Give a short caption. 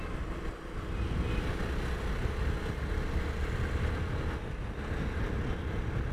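Motorcycle riding in road traffic: a steady rumble of engine, tyres and wind.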